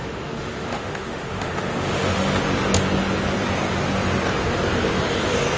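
Steady city street traffic noise that grows louder about one and a half seconds in, with a few light clicks.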